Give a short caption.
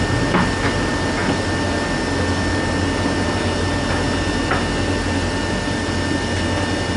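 Steady whooshing air noise with a faint steady whine, broken by a few small sharp clicks.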